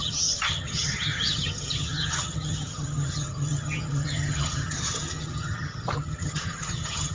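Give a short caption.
Wooden rolling pin rolling out a stiff disc of dough on a wooden board: soft rubbing and rolling with a few light knocks.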